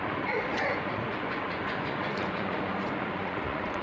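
Steady rumble and hiss of a moving vehicle, with two brief higher-pitched sounds about half a second and just under a second in.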